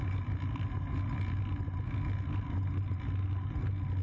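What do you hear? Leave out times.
Steady low rumble of wind buffeting and ride vibration picked up by a seat-post-mounted GoPro Hero 2 on a moving bicycle, loud and unbroken.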